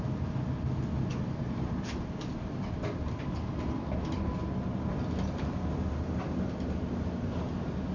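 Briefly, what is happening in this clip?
Tram running along its track: a steady low rumble with scattered sharp clicks and a faint steady whine.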